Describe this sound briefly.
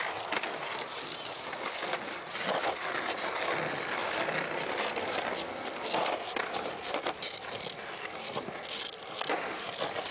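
Skateboard wheels rolling on rough asphalt and concrete, with several sharp clacks of the board hitting the ground and ledges.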